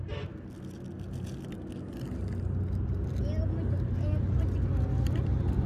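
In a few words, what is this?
vehicle engine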